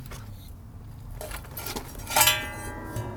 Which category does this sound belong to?
Sound effects > Objects / House appliances